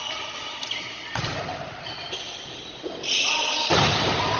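Volleyballs being hit and bouncing on a hard gym floor during a spiking drill, with players calling out. There is a sharp hit about one and a half seconds in and a louder one near the end.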